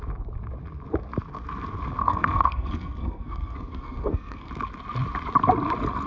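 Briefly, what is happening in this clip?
Light water sloshing as a grass carp is held and let go at the surface.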